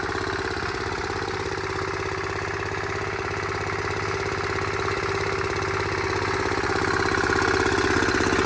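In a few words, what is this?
tiller engine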